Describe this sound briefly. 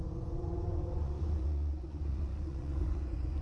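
Air-cooled Porsche 911 flat-six engine running at low speed as the car pulls slowly past, a steady low rumble.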